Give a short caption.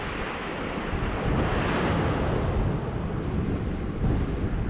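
Sea waves breaking against rocks along a beach.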